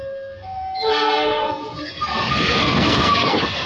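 Passenger train passing close by: a multi-tone horn sounds for about a second, then the loud rushing and rattle of the carriages' wheels on the rails.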